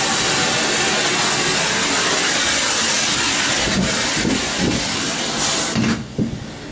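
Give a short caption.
Vacuum cleaner running steadily, its hose sucking lint out of a clothes dryer's cabinet.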